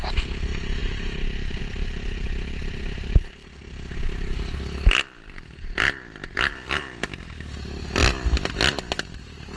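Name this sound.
dirt bike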